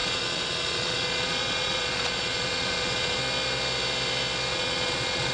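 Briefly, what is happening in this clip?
Wood lathe's electric motor running steadily with a high, many-toned whine while the spinning stopper is wiped with a paper towel.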